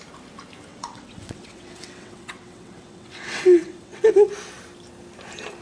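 Puppy eating kibble soaked in water from a plastic bowl: scattered small crunching and wet chewing clicks. About halfway through comes a loud breathy huff, then two short high squeaky sounds.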